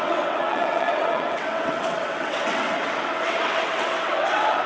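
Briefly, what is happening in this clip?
Ice hockey rink sounds.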